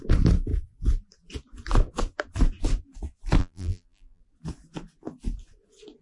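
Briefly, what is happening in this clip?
A cat clawing, biting and bunny-kicking a cotton sweatshirt: irregular scratchy rustling of fabric and claws catching cloth, with soft thuds.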